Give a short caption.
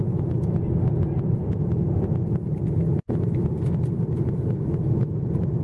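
Steady cabin noise inside a Boeing 737-900ER in descent: its CFM56-7B engines and the airflow over the fuselage make a low, even rumble.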